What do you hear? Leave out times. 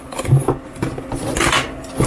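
Unboxing sounds: a cardboard box and packaging being handled.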